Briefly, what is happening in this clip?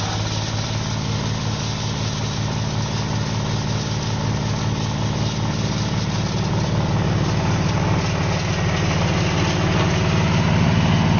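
Wheeled branch shredder (wood chipper) running steadily under load, chipping branches with a steady low hum from its drive and the rush of chips being thrown out.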